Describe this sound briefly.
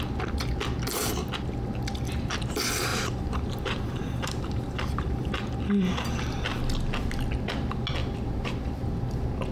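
Close-up slurping and chewing of saucy spicy ramen noodles.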